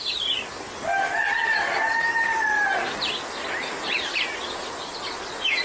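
A rooster crowing once, a long call of about two seconds that rises and then gently falls, with small birds chirping around it.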